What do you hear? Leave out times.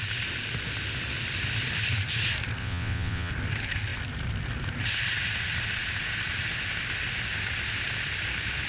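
Wind rushing over the camera's microphone under an open parachute canopy.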